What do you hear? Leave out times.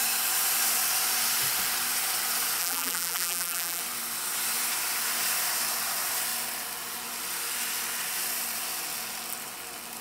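Crêpe batter sizzling in a hot nonstick frying pan.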